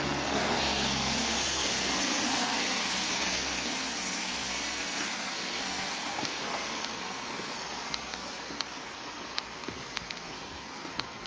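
Street traffic noise: a vehicle passing with a low engine hum and a hiss that swells and then fades over several seconds, followed by a few light clicks.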